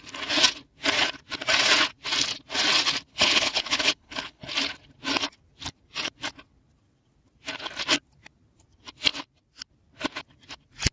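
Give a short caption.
Plastic Lego bricks clattering and clicking as hands rummage through a loose pile on a baseplate, handling and snapping pieces.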